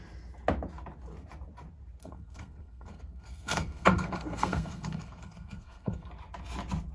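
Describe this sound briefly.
Scattered irregular clicks, taps and rustles as plastic-sheathed electrical cable is bent by hand and fed into a plastic double-gang switch box.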